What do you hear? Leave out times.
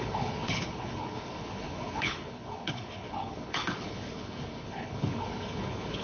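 Pumpkin seeds toasting in fat in a pot: a steady low sizzle, with several sharp clicks spread through it.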